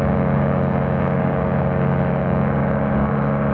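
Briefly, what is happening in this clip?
Rotax 503 two-stroke twin engine of an Excalibur light aircraft running at a steady, unchanging power setting, a constant engine-and-propeller drone.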